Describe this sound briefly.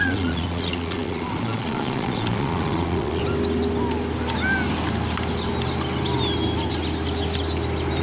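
Birds chirping and calling, many short calls scattered throughout, over a faint low steady hum.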